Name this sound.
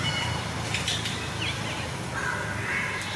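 animal calls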